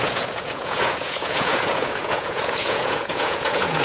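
A fabric shelter tent's door flap being pulled back and lifted by hand: the fabric rustles and flaps irregularly, with scattered light knocks.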